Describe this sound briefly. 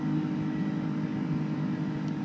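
Boeing 747-400's four jet engines at takeoff power, heard inside the cabin as the airliner rolls down the runway and climbs away: a steady, loud low drone with a few faint ticks and rattles.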